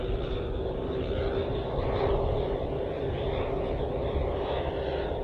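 The twelve 10 cc O.S. model engines of a large scale Dornier Do X flying-boat model droning steadily together as it flies by. It is a dense, even buzz with a steady pitch.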